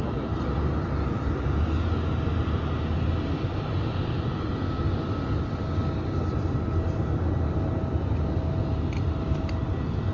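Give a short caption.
Boeing 737-800's twin CFM56 jet engines running at low taxi power: a steady whine over a low rumble as the airliner taxis before take-off.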